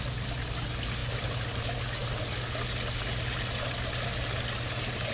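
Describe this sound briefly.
Water from an artificial-rock pool waterfall pouring in several thin streams and splashing steadily into the pool, with a steady low hum underneath.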